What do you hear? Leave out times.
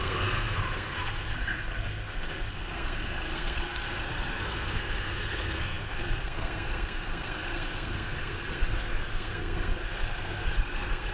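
Go-kart engine running at speed on the track, its note rising and falling with the throttle through the corners, over wind noise on the microphone.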